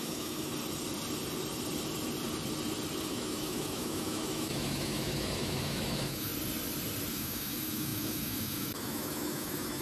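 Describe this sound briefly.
Sandblasting cabinet's blast nozzle spraying abrasive on compressed air against a rusty iron pickaxe head, a loud steady hiss that strips the rust to bare metal. The tone changes abruptly a few times.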